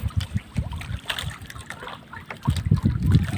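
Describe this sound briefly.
Wet gill net being hauled by hand over the side of a small boat, water dripping and splashing off the mesh.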